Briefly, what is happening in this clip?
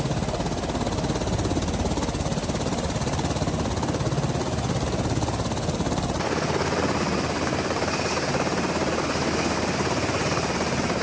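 UH-60 Black Hawk helicopter's rotor and twin turbine engines running continuously, with the sound changing abruptly several times.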